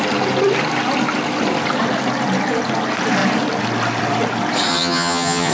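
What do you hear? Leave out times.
Water trickling steadily in a fish-spa tank, over a low steady hum.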